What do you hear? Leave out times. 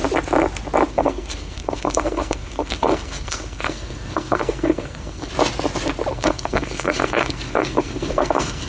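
Newborn Bouvier des Flandres puppies suckling at their mother.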